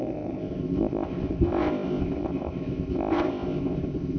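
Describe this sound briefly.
Yamaha R1 sportbike's crossplane inline-four engine idling, with several throttle blips that rise and fall in pitch.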